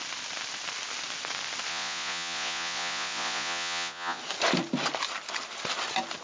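Wind-driven snow pelting tent fabric, a steady hiss. About three and a half seconds in it gives way to several knocks and thuds, the loudest a little under four and a half seconds in, as snow-covered pieces of firewood are set down on the tent floor.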